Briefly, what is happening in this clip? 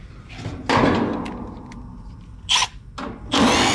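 A cordless power driver running in short bursts, about ten of them, backing out the screws of an air-conditioning condenser's service panel, with a few knocks of the tool and panel between bursts.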